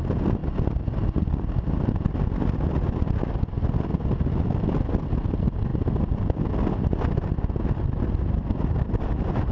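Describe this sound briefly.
Kawasaki KLR650 single-cylinder motorcycle riding at road speed, its engine and wind making a steady low rumble, with wind buffeting a helmet-mounted camera's microphone.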